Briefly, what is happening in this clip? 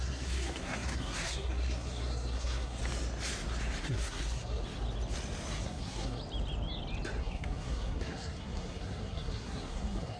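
Scattered knocks and rustling from a landed fish and fishing tackle being handled on a wooden dock.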